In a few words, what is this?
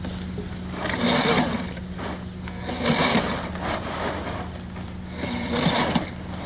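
sewing machine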